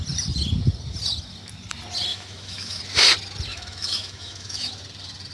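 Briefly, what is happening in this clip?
Outdoor ambience of small birds chirping in short high calls throughout.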